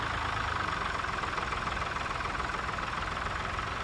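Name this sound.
tractor engine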